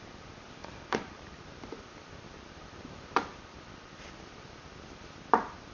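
A Japanese Spitz's leg kicking against a hardwood floor: three sharp knocks about two seconds apart, the last the loudest.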